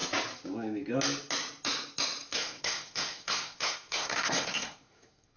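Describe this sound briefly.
A hammer striking a bolster chisel driven behind ceramic wall tiles, knocking the tiles off the wall.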